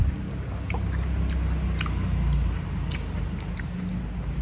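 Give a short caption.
Light handling at a marble tabletop.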